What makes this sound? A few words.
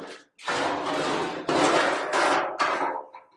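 sheet metal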